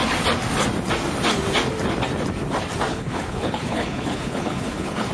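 A train carriage running along the track at low speed, heard from aboard: a steady rumble with frequent irregular clicks and knocks from the wheels and running gear.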